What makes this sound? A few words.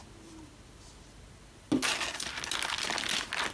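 plastic bottle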